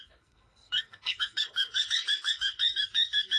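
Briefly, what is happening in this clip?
Cockatiel singing.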